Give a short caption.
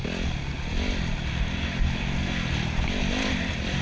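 Enduro motorcycle engine riding off-road, its revs rising and falling again and again, with scattered clattering knocks from the bike over rough ground.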